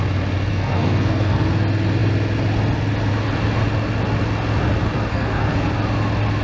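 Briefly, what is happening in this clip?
BMW GS motorcycle engine running steadily at road speed under wind rush.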